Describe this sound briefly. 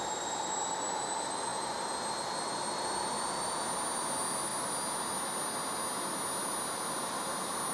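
Small see-through turbojet engine running: a steady rush of air with a high turbine whine that rises slowly and evenly in pitch throughout.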